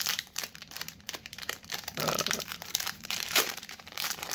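Foil wrapper of an Upper Deck hockey card pack being torn open and crinkled by hand, a run of crackles with a few louder ones about two and three and a half seconds in.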